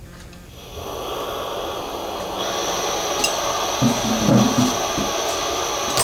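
Glassworking bench torch hissing as its gas and oxygen are turned up, the flame going from a soft yellow to a sharp blue-white point. The hiss starts about a second in and grows louder and brighter a couple of seconds later, with a few light knocks near the end.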